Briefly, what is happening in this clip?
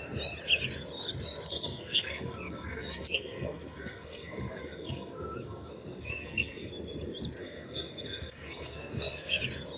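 Birds chirping in bursts of short, high twittering phrases over a steady low rushing noise.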